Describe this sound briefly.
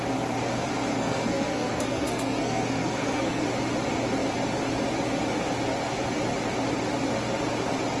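Steady hum and hiss of a running fan.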